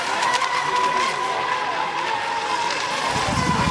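High, steady whine of several electric radio-controlled racing boats running flat out, their pitch wavering slightly as they race. A low rumble joins near the end.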